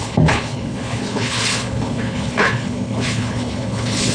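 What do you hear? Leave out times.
Kitchen utensils clattering at the stove: scattered sharp clinks and knocks of dishes and pans with some rubbing and scraping.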